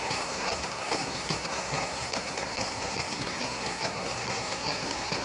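Gauge 1 model steam locomotive and coal hopper wagons rolling past: irregular clicks of wheels over rail joints, about two a second, over a steady hiss.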